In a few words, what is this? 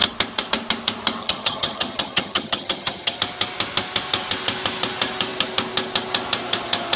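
glass cutter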